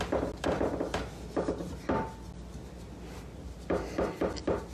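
Damp cloth with cleaning paste scrubbed in quick, hard strokes over the outside of a dirty hammered metal pot, each stroke a sharp scuff or knock. The strokes come in two runs with a pause of about a second and a half between, and one stroke sets the pot ringing briefly.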